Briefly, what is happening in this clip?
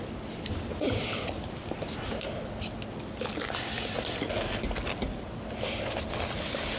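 Close-miked eating: instant noodles slurped and chewed and roasted chicken wings bitten, with many wet smacking and clicking mouth sounds and a few hissy slurps.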